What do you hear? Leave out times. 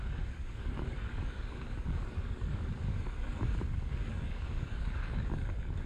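Wind buffeting the camera microphone, mixed with the rumble and rattle of a mountain bike riding fast down a dirt trail.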